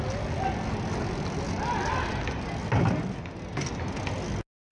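A BMX bike's wheel coming down hard on asphalt with a single sharp thump about three seconds in, over steady outdoor noise. The sound drops out completely for a moment near the end.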